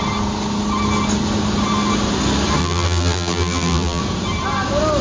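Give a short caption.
A heavy truck's engine running hard at low speed, with a reversing beeper sounding and men's voices calling out.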